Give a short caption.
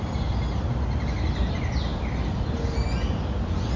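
Birds chirping in short, repeated runs of quick high notes over a steady low outdoor rumble.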